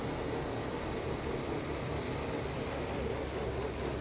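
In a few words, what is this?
truck engine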